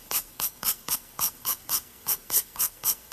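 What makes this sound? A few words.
pencil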